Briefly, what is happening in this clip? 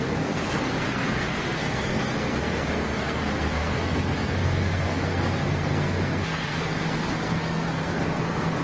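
Cars and a van driving slowly through floodwater, tyres sending up a steady hiss of spray and splashing water. Low engine hum rises and falls as the vehicles pass.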